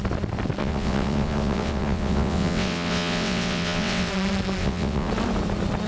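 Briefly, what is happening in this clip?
Quadcopter drone's motors and propellers humming steadily, with a low wind rumble on the microphone.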